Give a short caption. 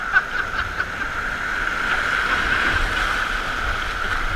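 Rushing whitewater of a river rapid, with waves splashing close against the camera on an inflatable canoe.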